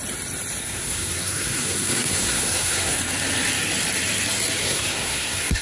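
HO scale model train running past on its track, a steady rumble and hiss of wheels and motor that grows louder as the cars go by. One sharp click near the end.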